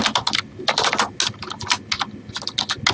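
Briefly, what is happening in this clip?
Computer keyboard typing: a quick, uneven run of keystroke clicks in short bursts as a short phrase is typed.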